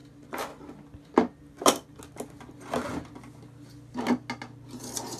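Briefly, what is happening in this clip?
A spoon clinking and scraping against a glass jar and a mixing bowl as salt is scooped out and tipped into beaten egg.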